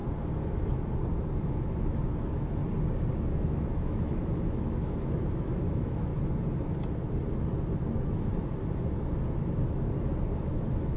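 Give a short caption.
Steady in-cabin drone of a Volkswagen Passat with a 1.5 TSI petrol engine cruising at motorway speed: mostly road and tyre noise with a low engine hum underneath.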